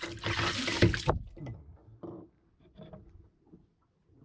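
Sea water gushing up through the open through-hull fitting as the paddlewheel speed transducer is pulled out. The sudden rush lasts about a second, then dies down to a few smaller splashes and knocks.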